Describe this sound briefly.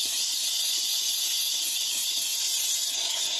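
Handheld steam cleaner jetting steam onto an engine bay: a steady hiss.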